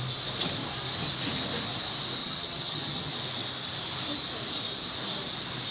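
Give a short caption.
Steady chorus of summer cicadas: an even high-pitched buzz with a faster pulsing shimmer above it, over a low steady hum. A few scattered knocks come through it.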